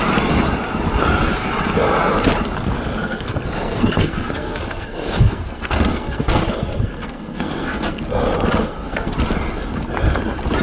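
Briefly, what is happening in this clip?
Mountain bike rolling over a dirt trail: tyres crunching on dirt and roots, with the frame and drivetrain rattling and knocking over bumps.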